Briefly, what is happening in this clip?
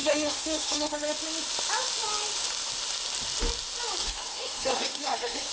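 Pieces of raw chicken breast sizzling in hot oil in a pot, a steady frying hiss.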